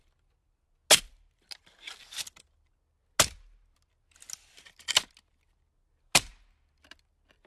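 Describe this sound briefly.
Firewood being split.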